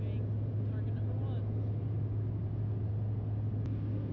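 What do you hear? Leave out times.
Loud, steady drone of a jet airliner cabin in flight: a deep engine hum under a constant rush of air noise.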